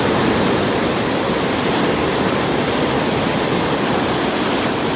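Ocean surf breaking over rocks and washing up a sandy beach: a steady, even rushing of waves.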